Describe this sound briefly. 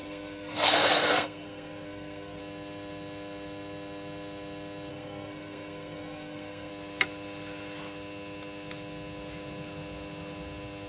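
Steady electrical hum made of several constant tones.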